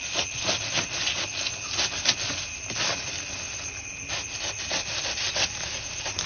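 Ash and cinders being scraped and raked out of a clay mud stove's firebox with a wooden-handled tool: irregular gritty scrapes and clicks. Crickets trill steadily behind.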